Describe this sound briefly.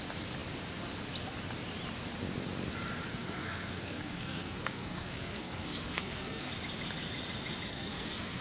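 Steady, high-pitched drone of an insect chorus.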